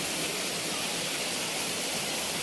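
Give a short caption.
Heavy rain pouring down in a downpour: a steady, even hiss of rainfall.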